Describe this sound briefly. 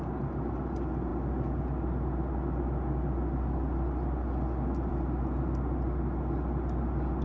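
Steady cabin roar of a Boeing 737-900ER in descent: airflow and its CFM56-7B engines heard from a window seat, strongest in the low end.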